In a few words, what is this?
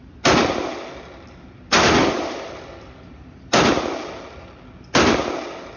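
gunshots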